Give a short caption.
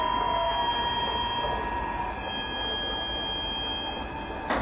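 Automatic ultrasonic cleaning line running.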